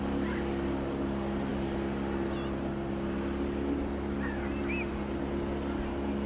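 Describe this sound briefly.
Boat motor running at a steady drone.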